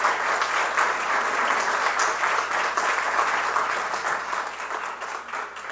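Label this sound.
applause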